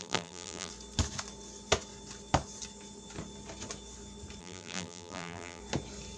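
Folded bundles of paper being handled and laid down on a cutting mat: a scattering of short, sharp taps and light paper rustling over a faint steady hum.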